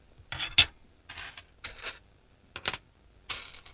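Loose plastic Lego pieces clattering on a tabletop as a hand rummages through the pile, in about five short bursts of rattling.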